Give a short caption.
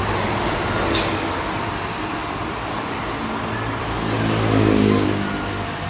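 A car engine running steadily.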